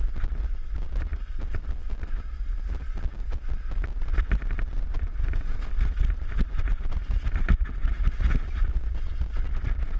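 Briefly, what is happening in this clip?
Wind buffeting a GoPro's microphone with a deep, steady rumble as a mountain bike rides fast down a rough, overgrown trail. A constant run of small knocks and rattles comes from the bike going over the bumpy ground.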